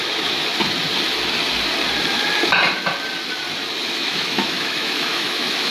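Sliced onions frying in Dalda and coconut oil in a large aluminium pot, a steady sizzle as chopped green chillies are dropped in. A few light metallic clinks, the loudest about two and a half seconds in.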